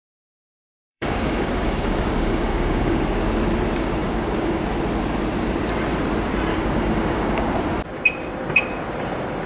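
Steady hum inside a car's cabin, starting suddenly about a second in. Near the end the sound cuts to a quieter street background with two short, sharp clicks about half a second apart.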